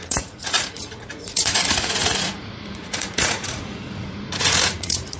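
Handfuls of dirham coins clinking and sliding against each other on a glass tabletop as they are picked out and sorted by hand. The clinks come irregularly, with a longer rattle about one and a half seconds in.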